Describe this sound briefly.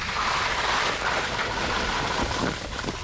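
Wind rushing over an action camera's microphone while skiing downhill at speed, with skis sliding over packed snow; a steady rushing noise with a heavy low rumble.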